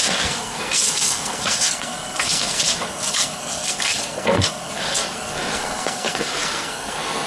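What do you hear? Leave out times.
Irregular rustling and scraping of hands and gear working on snowy ice.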